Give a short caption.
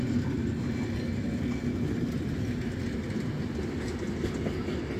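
Track-construction work train of maintenance cars and a sleeping-quarters coach rolling past: a steady rumble of steel wheels on the rails.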